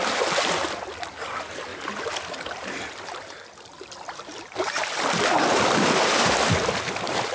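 Lake water splashing as two people wade and throw water at each other, with a quieter lull just before the middle and the biggest, loudest splash about five seconds in, trailing off after.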